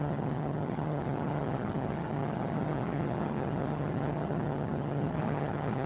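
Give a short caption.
Fast-flowing floodwater rushing steadily and spilling over a low ledge in a continuous wash of water noise.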